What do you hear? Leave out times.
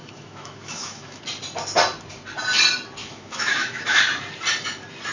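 Small handling sounds while soldering wires to a switch.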